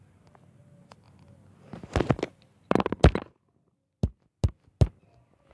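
Knocks and rubbing from a phone being handled as the recording is stopped: faint room tone, then a cluster of knocks about two seconds in and a louder cluster about three seconds in, followed by three sharp taps less than half a second apart.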